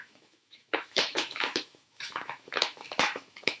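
Rustling and crinkling as cross-stitch projects are handled and sorted in a basket: an irregular run of short crackles and light clicks.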